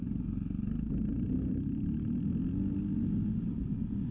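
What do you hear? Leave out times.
Engine of a motor vehicle travelling along a dirt track, running steadily with small rises and falls in pitch, heard from on board.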